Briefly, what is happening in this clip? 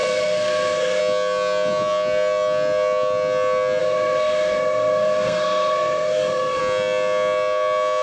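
Federal Signal Thunderbolt 1000T rotating outdoor warning siren winding up. After a rushing noise.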